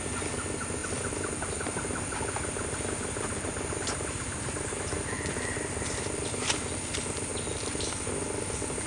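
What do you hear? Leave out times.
Tropical forest chorus of insects and frogs calling steadily, with a constant high insect drone.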